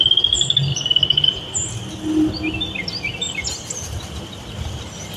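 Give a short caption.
Spring peepers calling.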